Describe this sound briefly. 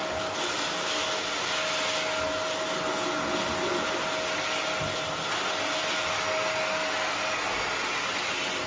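Canister vacuum cleaner running with a steady motor whine, its floor tool pushed back and forth over a thick shag rug, the suction hiss swelling and easing with each stroke.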